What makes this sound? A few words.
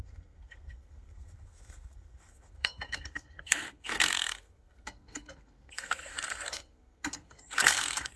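impact wrench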